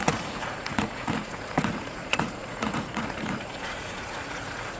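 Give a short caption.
Water spinach stir-frying in a pan: a steady sizzle.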